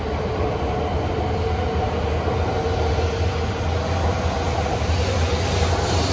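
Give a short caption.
E3-series and E2-series Shinkansen sets, coupled together, pulling out of the station and gathering speed past the platform: steady rolling and running noise with a low hum and a high steady whine.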